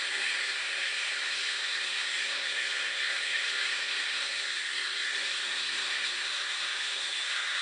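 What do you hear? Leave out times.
Angle grinder with a thin cutoff wheel cutting through steel angle iron.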